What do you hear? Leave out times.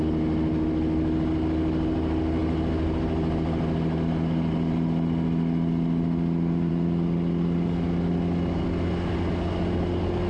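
Kenworth semi-truck's diesel engine pulling a loaded lowboy trailer, its pitch climbing slowly as the truck accelerates.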